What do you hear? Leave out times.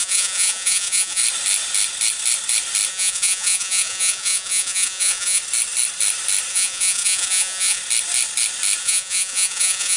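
Japanese battery-operated tin toy weightlifting dog switched on and running: its small electric motor and gears whir high-pitched with a rapid, even pulsing as the arms pump the barbell.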